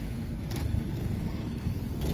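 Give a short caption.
A pack of box-stock dirt-track go-karts with Predator 212 single-cylinder engines running laps, their engine drone swelling and fading as they pass and go round the track.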